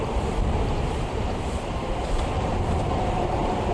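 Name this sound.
rumble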